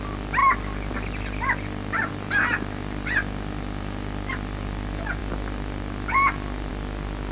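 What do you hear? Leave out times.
Wild animal calls.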